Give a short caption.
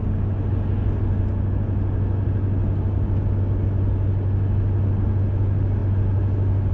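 Car driving at a steady speed, heard from inside the cabin.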